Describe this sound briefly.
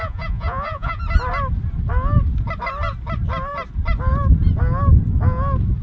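A flock of geese honking in flight overhead, with many calls overlapping in a continuous chorus.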